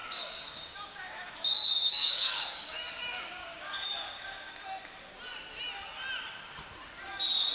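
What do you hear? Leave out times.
Referees' whistles blowing in short, shrill blasts several times.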